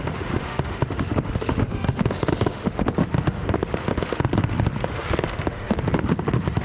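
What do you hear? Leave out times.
A continuous barrage of many consumer fireworks going off at once: dense, overlapping pops, cracks and bangs.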